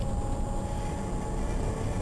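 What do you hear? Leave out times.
Steady low rumble of a moving car's engine and tyre noise, heard from inside the car.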